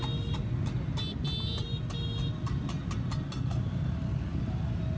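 Many motor scooters running slowly in a dense crowd, a steady engine drone. Over it, in the first half, come repeated short high-pitched toots and sharp clacks.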